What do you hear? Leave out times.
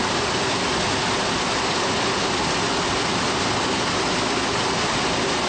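Steady rushing of river water pouring over a small waterfall and through rocky rapids.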